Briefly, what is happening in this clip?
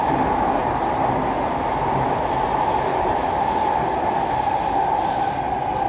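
Inside a moving C151A metro train car: the steady running noise of wheels on rail and the traction drive, with a prominent whine.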